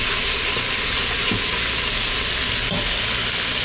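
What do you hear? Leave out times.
Cubed raw chicken sizzling in melted butter in an Instant Pot's stainless steel inner pot on the sauté setting: the cold chicken sticking to the hot pot. A silicone spatula scrapes and taps against the pot as the pieces are spread.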